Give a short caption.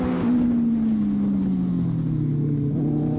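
Honda CB650R inline-four motorcycle engine under way.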